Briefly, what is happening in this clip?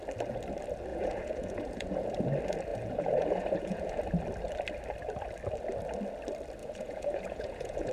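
Underwater sound picked up by a camera's microphone.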